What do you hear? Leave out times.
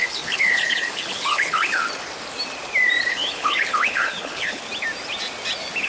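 Several wild birds chirping and calling at once: quick chirps and short whistled notes, some sliding down in pitch, over a steady rush of running water.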